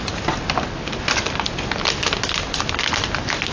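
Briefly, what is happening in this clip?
Metallic anti-static bag crinkling as it is handled and taken out of a small cardboard box: an irregular run of small, sharp crackles.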